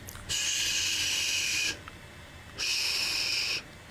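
A person's two long breaths close to the microphone, the first about a second and a half long, the second about a second, with a short gap between.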